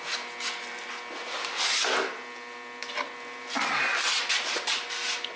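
Metal tools being handled on a surface grinder's chuck: scattered clicks and short rubbing scrapes, the loudest about one and a half seconds in, over a steady electrical hum.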